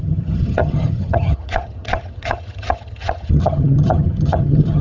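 A knife chopping on a cutting board: about ten even strokes at roughly two and a half a second, over low wind rumble on the microphone that drops away briefly in the middle.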